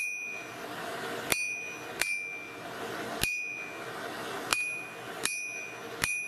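Hand hammer striking a red-hot coil-spring steel blade on an anvil: seven sharp blows about a second apart, each with a short high ring from the hammer and anvil, over a steady rushing noise.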